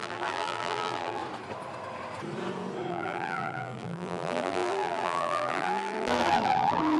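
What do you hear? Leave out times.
Drift car's SR20 four-cylinder engine revving, its pitch rising and falling again and again, with tyres skidding on the asphalt.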